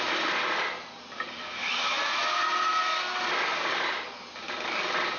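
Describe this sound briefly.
Handheld electric drill boring into a steel plate, motor running under load with a steady whine.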